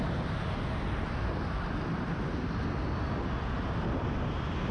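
Steady rushing wind on the microphone mixed with road traffic noise, heard while riding a bicycle along a road.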